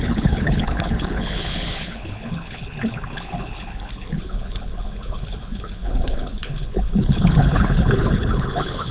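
Underwater sound of a scuba diver's breathing: a bubbling rush of exhaled air twice, each time ending in a short hiss from the regulator.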